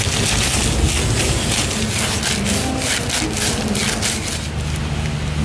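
Thin plastic food-prep gloves crinkling and squishing as hands knead and squeeze a ball of soft dough: a quick, irregular run of rustles that thins out about four and a half seconds in, over a steady low hum.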